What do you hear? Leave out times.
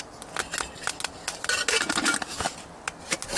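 Small wood campfire crackling and popping.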